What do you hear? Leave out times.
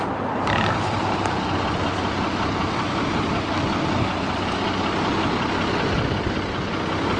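A 5-ton 6x6 military cargo truck's engine running as the truck pulls up on gravel and stops.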